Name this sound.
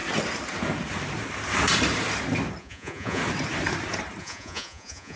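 canvas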